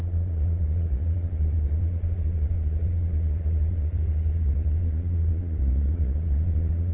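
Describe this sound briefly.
A steady low rumble, without speech.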